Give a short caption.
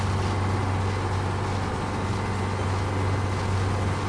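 Tractor engine running steadily at a constant low drone.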